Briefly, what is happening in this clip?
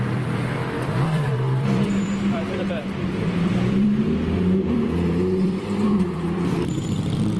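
Sports car engines accelerating away one after another, each rising in pitch through the revs with drops at the gear changes.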